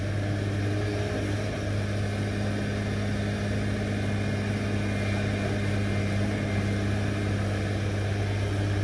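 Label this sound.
excavator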